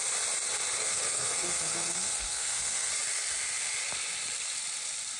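Food sizzling in hot oil in a pan: a steady frying hiss that eases slightly toward the end.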